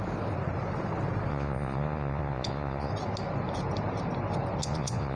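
Tailor's shears snipping off excess fabric: several short, sharp clicks of the blades, mostly in the second half, over a steady background noise.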